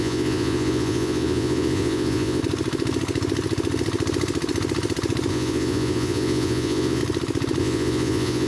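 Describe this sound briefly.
Small engine-driven water pump running steadily at a constant speed, with water gushing from its outlet pipes.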